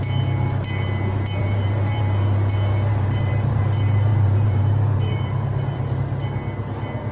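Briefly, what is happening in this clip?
Miniature zoo train passing close by.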